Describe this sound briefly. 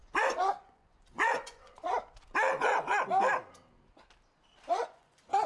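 Chained dog barking in quick runs of several barks, about six runs with short pauses between them.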